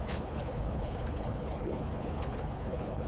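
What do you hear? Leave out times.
Scania L94UB bus's rear-mounted diesel engine running steadily, heard from inside the saloon as an even low rumble with a steady hum.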